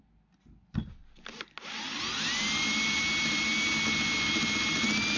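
Cordless drill boring a hole through a metal rod clamped in a vise, cutting with a sharp bit. A couple of light knocks come first; about one and a half seconds in, the drill starts, its whine rising quickly and then holding steady.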